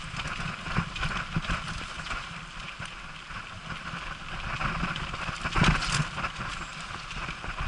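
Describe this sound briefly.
Mountain bike riding fast down a dirt trail: tyres rolling over dirt and roots, with a constant run of irregular rattles and knocks from the bike over bumps, and wind rumbling on the microphone.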